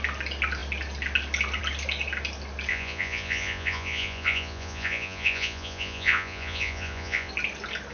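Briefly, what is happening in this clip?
Aquarium air bubbles rising and popping at the water surface: a steady, busy patter of small drips and splashes.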